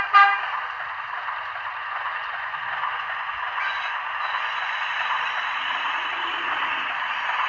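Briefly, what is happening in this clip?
Sound-fitted OO gauge class 03 diesel shunter model playing a diesel engine running sound through its onboard speaker from a DCC sound decoder.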